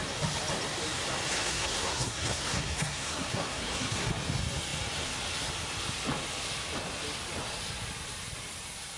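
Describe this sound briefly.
Steam tank locomotive hissing steadily as steam escapes.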